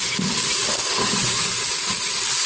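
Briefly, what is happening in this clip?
Sliced onions, green chillies and ginger-garlic paste sizzling in hot oil in a Noxxa cooker's non-stick pot, stirred with a wooden spoon that scrapes and knocks against the pot now and then.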